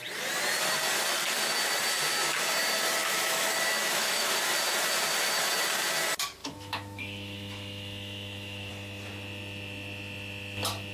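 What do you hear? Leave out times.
A few light plastic clicks and knocks of the vacuum being handled.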